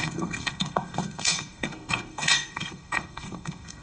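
A spoon clicking and scraping against a glass baking dish as chermoula is spread over sliced potatoes and carrots, with two sharper clinks about a second apart.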